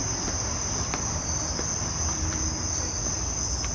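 Crickets chirping in a steady, unbroken high-pitched trill, with a single faint click about a second in.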